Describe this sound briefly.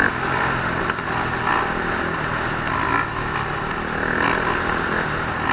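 Dirt bike engines running and revving, the pitch rising and falling as the throttle opens and closes.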